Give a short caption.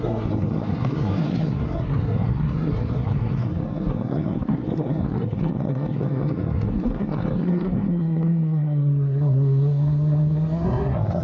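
Yamaha FJ sidecar's inline-four engine pulling hard, heard from on board.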